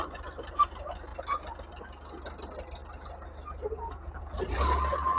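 Fiat 555 crawler tractor's engine running steadily while its mounted roller winds in an olive harvest net, with scattered clicks and scraping. A steady higher whine comes in near the end.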